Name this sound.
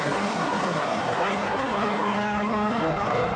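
race car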